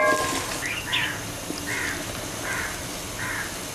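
A sharp ringing clink of utensil on dish, then a crow cawing about five times at an even pace.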